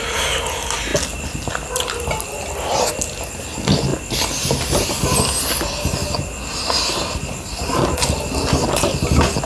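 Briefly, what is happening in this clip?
Close-miked chewing of samba rice and devilled chicken eaten by hand, with irregular small clicks as fingers mix rice on a plate.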